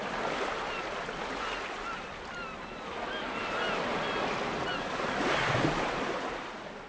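Outdoor ambience: a steady rushing noise of wind and water with repeated short bird chirps over it, swelling a little about five and a half seconds in and fading out near the end.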